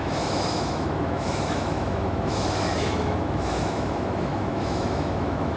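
A man's breathing heard close up, hissing breaths through the nose in a paced breathing exercise, about one a second. Under it runs a steady low rumble.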